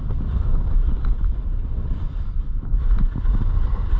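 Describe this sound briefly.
Wind buffeting the microphone while skiing downhill, a loud steady rush that swells and eases.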